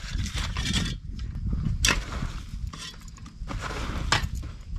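Scraping and crunching of a long-handled tool working dry quick-setting concrete mix and dirt into a fence-post hole, with a few sharp clicks.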